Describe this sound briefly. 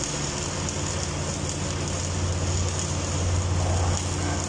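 Electric arc welding on steel.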